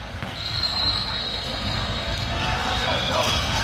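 Basketball gym ambience in a large hall: background chatter and a basketball bouncing. A thin, steady high tone runs from about half a second in for about two seconds, and a sharp knock comes a little past three seconds.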